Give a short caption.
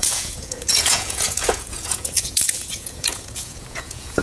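Dry twigs and split kindling being laid onto a stainless-steel fire pit: scattered sharp knocks and clinks of wood on the metal.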